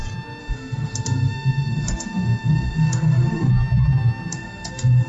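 Computer mouse clicking a handful of times at irregular intervals, with a low irregular rumble underneath and faint steady tones.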